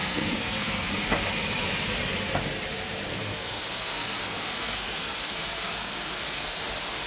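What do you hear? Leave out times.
Steam locomotives at close range.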